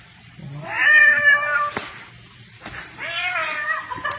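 Domestic cat yowling twice, each a long, drawn-out cry lasting about a second, with a sharp click between them and a thump near the end.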